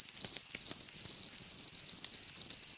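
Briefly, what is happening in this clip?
A loud, steady, high-pitched trill that does not let up, with a few faint clicks.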